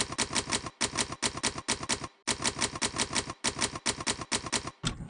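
Typewriter keys striking in quick runs, about nine clicks a second, broken by short pauses. A longer, louder rasp comes near the end.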